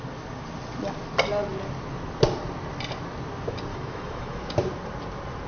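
Kitchenware being handled: about five sharp clinks and knocks of ceramic bowls, a falafel scoop and a glass jar, the loudest about two seconds in.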